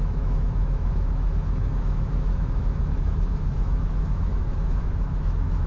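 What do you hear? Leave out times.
Steady engine and road rumble inside the cabin of a Mahindra Bolero B6 cruising at speed, heard from the driver's seat. The Bolero's three-cylinder diesel runs evenly under the tyre noise.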